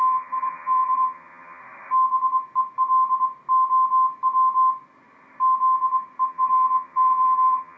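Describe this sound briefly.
Morse code (CW) signal heard through an Icom IC-7300 ham radio receiver: a tone of about 1 kHz keyed on and off in dits and dahs at about 18 words per minute, over steady band hiss.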